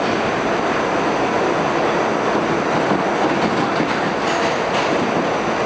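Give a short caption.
R68 subway car at speed, heard from inside the car: a steady, loud rush of wheel and track noise.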